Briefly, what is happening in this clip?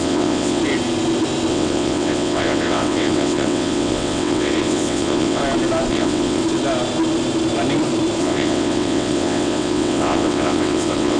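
A 3 MW condensing steam turbine running on a no-load steam trial. It gives a loud, steady drone with a strong, even hum that does not change.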